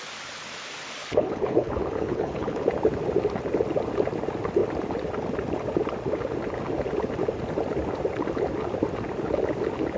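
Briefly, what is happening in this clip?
Warm thermal spring water running: a steady, bright rush of water sheeting over rock.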